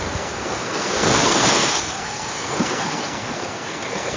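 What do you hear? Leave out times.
Small waves washing up over wet sand at the shoreline.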